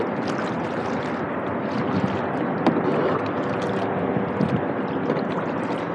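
Water splashing and lapping around a plastic sit-on-top kayak as it is paddled, with scattered drips and small splashes from the paddle blade. There is a louder splashing stretch near the end.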